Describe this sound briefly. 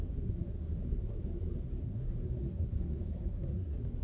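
Steady low rumble with a constant mid-pitched hum: the background noise of building machinery in an empty room.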